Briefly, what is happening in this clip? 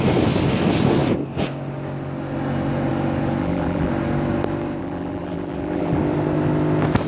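Motorboat's outboard motor running under way, a steady engine note over the rush of water and wind on the microphone.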